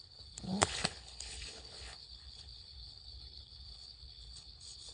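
Steady high-pitched chorus of forest insects, with one sharp click and a short low vocal sound about a second in.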